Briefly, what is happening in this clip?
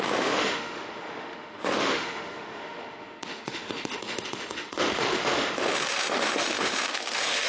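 Kung Fu Master firework barrage cake firing.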